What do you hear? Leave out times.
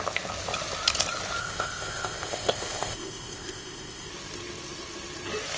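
Thick sambar simmering in a metal pot.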